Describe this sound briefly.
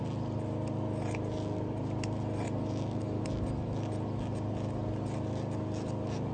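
A steady low hum runs throughout, with faint scattered snips and rustles from scissors cutting through a fabric bedsheet.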